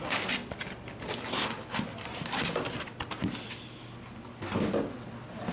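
Foam packing inserts being pulled out of a cardboard box, with a run of scrapes, rustles and knocks. There is a quieter stretch of rubbing a little after the middle.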